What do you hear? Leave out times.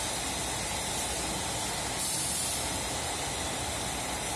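Large vertical form-fill-seal bagging machine running steadily, a constant mechanical hum.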